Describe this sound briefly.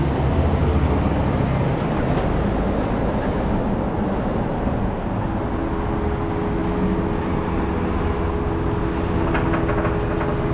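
Road traffic at a city intersection: cars driving past over a steady rumble of engine and tyre noise.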